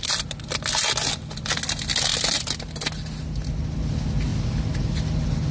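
Silver foil trading-card pack wrapper being torn open and crinkled in rapid crackling bursts, which die down after about three seconds as the cards are drawn out of the pack.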